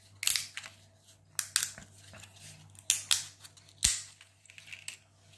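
Irregular sharp clicks and snaps of hard 3D-printed plastic parts being handled, twisted and pressed together by hand.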